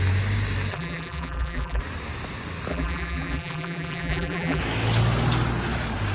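A motor vehicle's engine running with a steady low hum that swells and fades twice, over the hiss of rain and wet traffic on the street.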